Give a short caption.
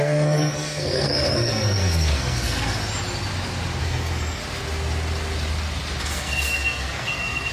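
Scania R450 truck's 13-litre inline-six diesel engine revving up.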